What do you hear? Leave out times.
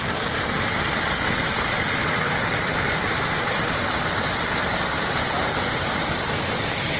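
A thick stream of water from a pool spout pours onto a bather's head and shoulders and splashes into a thermal pool.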